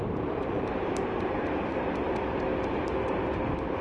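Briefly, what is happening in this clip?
Jet airliner engines at low taxiing thrust.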